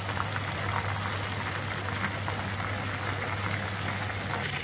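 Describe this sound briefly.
Flour-coated chicken pieces deep-frying in hot oil, the first stage of a double fry: a steady sizzle with dense fine crackling.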